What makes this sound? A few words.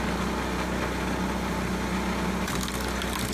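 wood splitter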